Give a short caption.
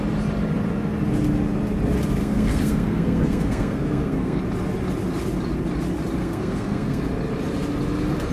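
Scania K230UB bus's diesel engine and ZF automatic gearbox heard from inside the passenger cabin while the bus is under way. The engine note drifts up and down with speed.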